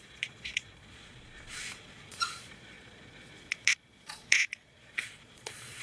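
A cat pawing and nosing at a hard plastic puzzle toy with holes, making a string of irregular sharp clicks and knocks on the plastic, the loudest right at the start and about four and a half seconds in.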